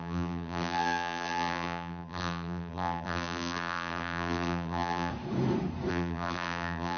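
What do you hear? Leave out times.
3015-D CNC fiber laser cutting machine's gantry and cutting head making its first traversing moves after installation.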